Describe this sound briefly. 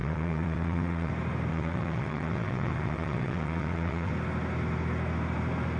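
Boat engine running steadily with a deep, even hum.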